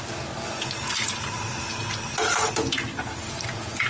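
A few light clinks and knocks of kitchen utensils and dishes, three in all, the middle one ringing briefly, over a low steady hum.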